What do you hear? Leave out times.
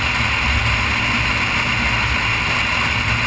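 Noble M400 cruising steadily, heard through a camera mounted on its nose: a constant loud rush of wind and road noise, with the engine faint beneath it.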